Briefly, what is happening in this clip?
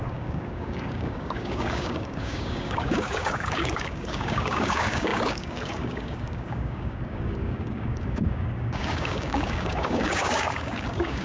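Kayak paddle strokes, the blades dipping and splashing in the water now and then over steady low background noise.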